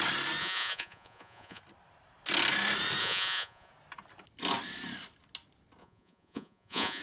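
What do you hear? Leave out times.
Cordless power driver backing out the bolts around the battery pack's case in five short bursts.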